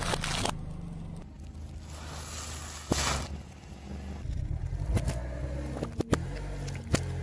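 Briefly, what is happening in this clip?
Car tyre rolling slowly over objects on asphalt, crunching and crackling them, with many sharp cracks and pops, over the car's engine running at low speed.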